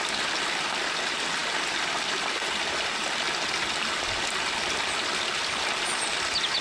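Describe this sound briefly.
A stream flowing and trickling steadily.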